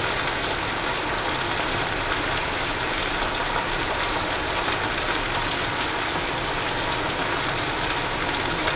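Jaggery syrup at a hard boil in a pan, a steady crackling, bubbling hiss, as wheat-flour batter is poured into it.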